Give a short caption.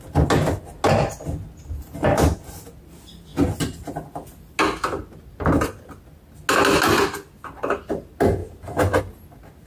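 Screwdriver prying at the plastic top panel of a Panasonic top-loading washing machine: irregular knocks, clicks and thunks of hard plastic in bursts as the panel is worked against the hooks that hold it.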